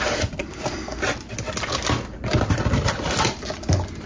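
Cellophane wrapping and cardboard of a trading-card blaster box crinkling and rustling in the hands as the box is opened and packs are handled, with a few sharp taps and knocks.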